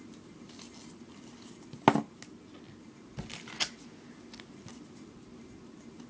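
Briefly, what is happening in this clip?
Cardboard duct-tape-roll core handled and knocked against a cutting mat.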